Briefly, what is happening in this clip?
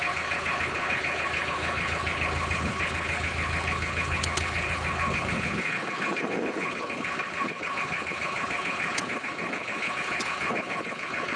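Narrowboat diesel engine running steadily.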